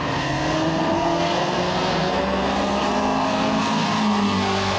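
Formula 5000 race car's Chevrolet V8 accelerating hard, its pitch climbing steadily, then dropping near four seconds in as it shifts up.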